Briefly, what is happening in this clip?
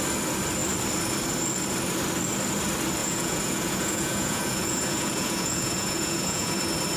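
Plastic pouch-zipper making machine running steadily: an even mechanical hum and rumble with a constant high-pitched whine over it.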